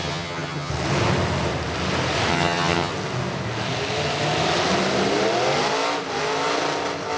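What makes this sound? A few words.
car engine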